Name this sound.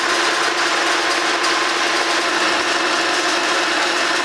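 lathe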